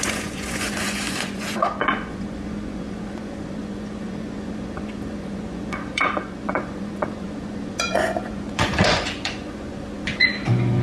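Plastic cling wrap rustles as it is peeled off a rice cooker's inner pot. Then a plastic rice paddle scoops cooked rice, clicking and knocking against the metal pot and a glass dish, over a steady low appliance hum. Near the end a short beep sounds and a louder hum starts, like a microwave being switched on.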